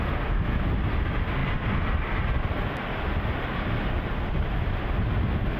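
Wind buffeting the microphone: a loud, steady, rumbling rush with no clear tones.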